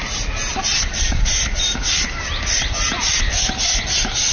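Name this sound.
balloon pump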